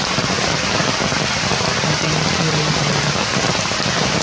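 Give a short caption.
Steady rain falling on forest leaves, an even hiss of countless drops at a constant level.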